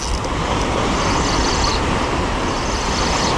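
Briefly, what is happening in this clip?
Small surf breaking and washing up a sandy beach, a steady rush that swells and eases as each wave comes in.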